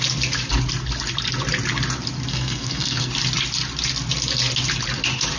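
Kitchen sink tap running, the water splashing irregularly as food is rinsed under it, with a steady low hum underneath.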